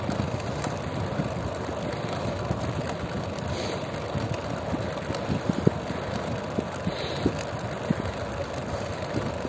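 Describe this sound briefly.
A car on the road: steady engine and road noise, with wind buffeting the microphone.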